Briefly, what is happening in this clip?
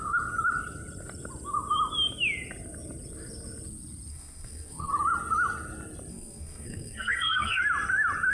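Small birds chirping and singing in short, varied phrases over a steady high hiss.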